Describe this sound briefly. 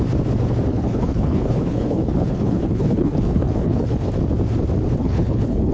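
Steady wind buffeting on the microphone over a vehicle's engine running at an even speed, a constant low rumble with no change in pace.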